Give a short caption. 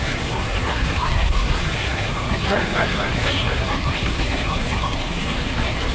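A flock of flamingos calling, a few short calls over a steady outdoor background.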